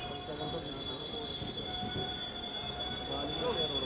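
Passenger train wheels squealing on the rails with several steady, high-pitched tones, over the lower rumble and clatter of the running coaches.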